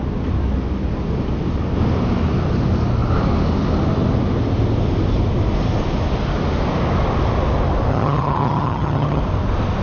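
Steady wind rush on the camera microphone of a moving bicycle, mixed with the hum of tyres rolling on asphalt.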